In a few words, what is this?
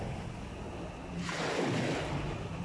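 sea waves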